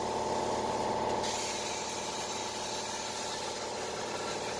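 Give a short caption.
Everlast PowerPlasma 60 plasma cutter's arc hissing steadily through a CNC machine torch as it cuts a metal sheet.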